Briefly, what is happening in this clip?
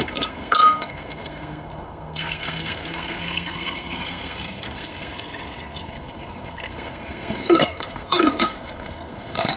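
Water poured from a steel bottle into a stainless steel Kelly Kettle, a steady pouring sound whose pitch slowly rises as the kettle fills. Sharp metal clicks and clinks come before the pour and again just after it.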